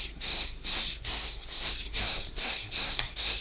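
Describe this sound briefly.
An aerosol spray-paint can shaken hard.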